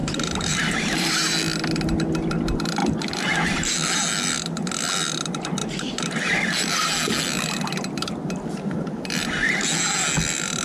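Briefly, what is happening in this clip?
Spinning reel being cranked in spurts against a large fish on light tackle, its gears whirring and rasping as line is gained.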